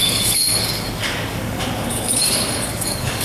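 Small bells on a swung censer jingling in repeated short shakes, high and metallic.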